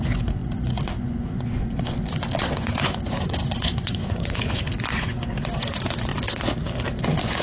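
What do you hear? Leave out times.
Upper Deck Trilogy hockey card pack wrapper being torn open and crinkled in the hands: an irregular run of crackles and rips.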